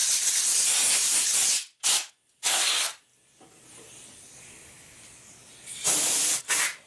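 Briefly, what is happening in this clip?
Compressed-air blow gun hissing in a series of long blasts with a few short puffs between, blowing mouse-nest debris off a small engine's cylinder head and cooling fins.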